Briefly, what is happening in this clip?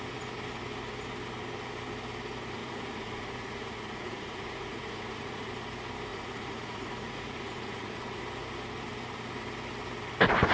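Steady hum of a running film projector's motor and fan.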